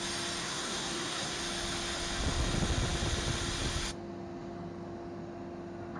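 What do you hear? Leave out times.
Biesse Rover A CNC machining centre running, a steady machine hum with a constant tone.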